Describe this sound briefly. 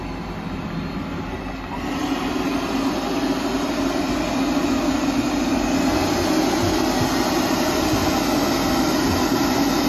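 ZOOZEE Z50 robot vacuum running in mopping mode, its suction fan whirring steadily.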